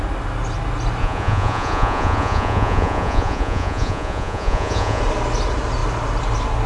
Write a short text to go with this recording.
listening to the city through open window of residency house